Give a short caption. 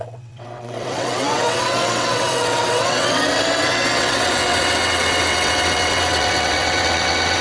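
Singer Simple sewing machine's electric motor driving the bobbin winder, with the needle disengaged.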